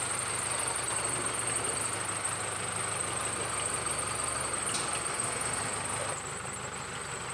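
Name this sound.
backhoe loader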